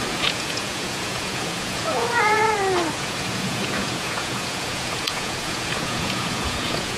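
A domestic cat gives one short meow, about two seconds in, its pitch falling at the end. A single sharp click comes about two-thirds of the way through.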